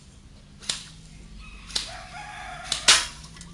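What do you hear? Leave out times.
JingGong MAC-10 electric airsoft gun firing single shots: about two dozen sharp cracks at uneven intervals.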